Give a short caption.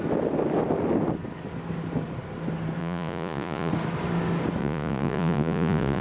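Motorboat engine running steadily at speed under the load of towing a water skier, its pitch stepping slightly a few times.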